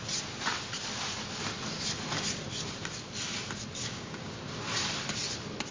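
Plastic spreader scraping and smearing two-part body filler across a cardboard mixing board, in quick repeated back-and-forth strokes as the filler and hardener are mixed.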